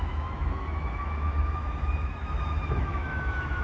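Fire engine sirens wailing, their pitches slowly rising and falling, over a steady low rumble.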